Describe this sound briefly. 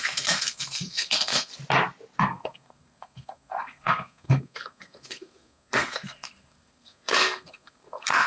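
Hands unboxing a sealed Upper Deck The Cup hockey card tin and its pack and handling the cards: irregular rustling, crinkling and clicking, with a few sharper thunks.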